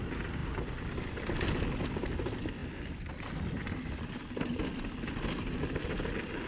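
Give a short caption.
Mountain bike rolling fast downhill over grass and dirt.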